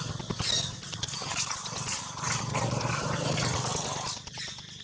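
Long-tailed macaques shifting about on dry leaves, the leaves rustling and crackling, with faint monkey sounds. It quietens about four seconds in.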